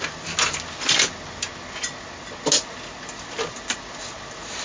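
A string of small clicks and taps as a speaker lead's plug is handled and pushed into the external-speaker socket of a York JCB861 CB radio, with one sharper click about halfway through.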